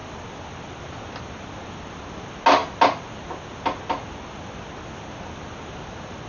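Motorcycle turn signal being clipped into the front fairing: about five sharp clicks and knocks over a second and a half, starting about two and a half seconds in, the first the loudest.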